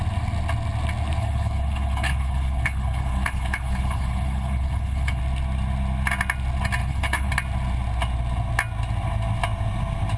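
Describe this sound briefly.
Rallycross car's engine running, heard from inside the caged cabin, with rattles and knocks from the bodyshell.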